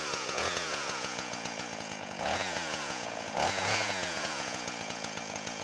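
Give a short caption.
Husqvarna 450e two-stroke chainsaw cold-started by pull cord. A few short bursts from the starting attempts come first.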